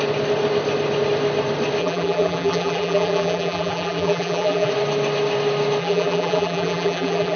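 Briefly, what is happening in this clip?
WM210V bench lathe running under leadscrew power feed, a steady machine whine with a constant pitch. Its carriage drives the cutter along a half-shaft to cut spline grooves.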